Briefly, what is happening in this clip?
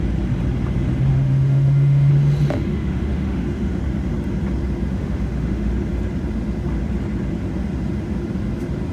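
Steady low rumble of an airliner cabin as the plane rolls along the runway on its wheels.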